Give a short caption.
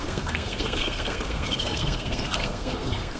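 Natural wildlife soundscape of water trickling and splashing.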